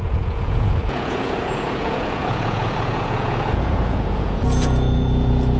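A large bus's engine running at a stop, first as a broad rushing noise, then from about three-quarters of the way in as a steady low drone heard from inside the bus.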